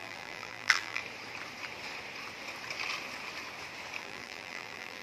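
Small plastic toys being handled: a sharp click about half a second in and a few fainter taps, over a steady background hiss.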